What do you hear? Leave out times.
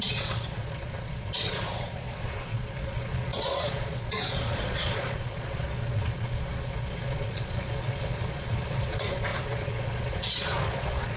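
Metal spatula stirring and scraping around a stainless steel wok, with irregular clinks and scrapes in runs, over the low sizzle of bean curd skin, mushrooms and scallops cooking down in their sauce.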